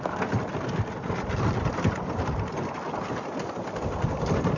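Electric golf cart rolling over gravel: tyres crunching on the stones, a dense crackle over a low rumble.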